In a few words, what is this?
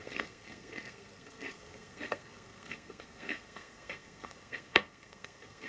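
chewing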